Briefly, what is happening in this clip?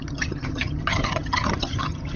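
A Great Pyrenees licking and crunching ice cubes from a bowl of water, with irregular clicks and crunches.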